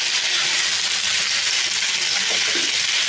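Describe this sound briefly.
Onion, tomato and potato masala sizzling steadily in oil in a nonstick frying pan while a silicone spatula stirs and presses it.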